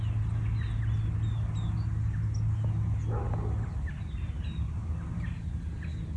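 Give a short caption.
Small birds chirping.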